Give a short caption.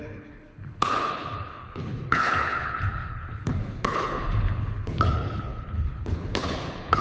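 A pickleball doubles rally.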